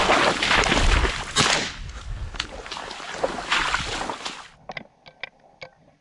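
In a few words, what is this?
shotgun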